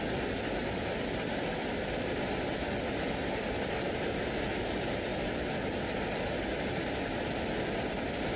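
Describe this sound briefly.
Steady, even rushing noise of the white-noise kind played to soothe a crying baby to sleep, with no drops, clicks or changes in level.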